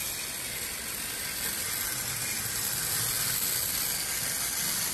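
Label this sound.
model truck motor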